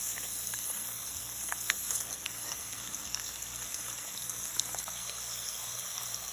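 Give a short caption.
Pig tails deep-frying in hot oil in a pot: a steady sizzle dotted with many small pops and crackles.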